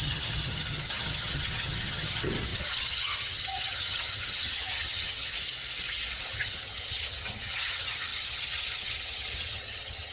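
Coconut-flour-crusted crayfish deep-frying in hot oil: a steady sizzle with light crackling, and a few faint knocks as the pieces are turned in the pan.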